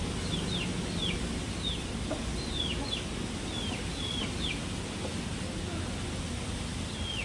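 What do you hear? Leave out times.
Chickens in a yard clucking, with many short, high, falling chirps repeating throughout.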